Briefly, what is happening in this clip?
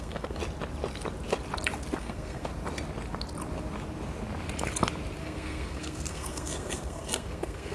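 Close-miked eating of French fries dipped in mayonnaise: biting and chewing with scattered soft crunches and mouth clicks.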